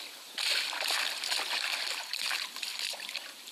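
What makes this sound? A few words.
water sloshing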